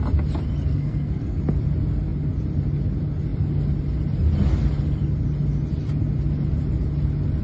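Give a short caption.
Cabin noise of a Boeing 787-9 airliner rolling out on the runway after landing: a steady low rumble from the engines and the wheels on the tarmac, with a few faint knocks and rattles.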